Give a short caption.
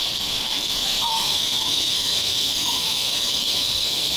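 Insects droning steadily in a high-pitched, unbroken chorus in dry forest.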